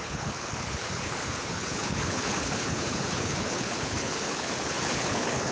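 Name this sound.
ocean surf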